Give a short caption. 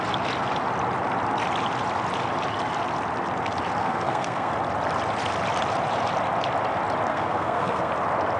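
Water of the Tennessee River flowing in a steady rush, with small splashes and trickles scattered through it and a faint low hum underneath.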